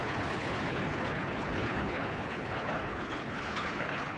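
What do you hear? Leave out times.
Explosive demolition of two reinforced concrete silos.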